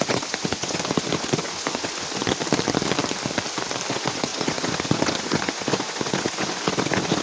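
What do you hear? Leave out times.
Steady rain falling, with many separate drops heard as sharp little taps over an even hiss.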